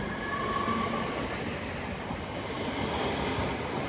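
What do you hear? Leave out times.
Class 323 electric multiple unit accelerating past at close range: wheels running on the rails with a faint whine over the rushing noise.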